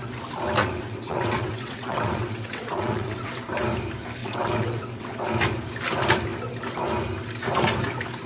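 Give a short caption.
GE top-loading washing machine agitating a load in water: the agitator churns the water in rhythmic sloshing surges over a steady motor hum.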